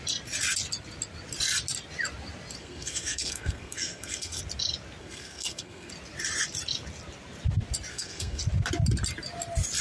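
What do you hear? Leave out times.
Green vegetable stalks being peeled and cut on a bonti, a curved blade fixed upright in a wooden base: irregular crisp clicks and short scrapes as the blade strips the skin and slices through the stalks.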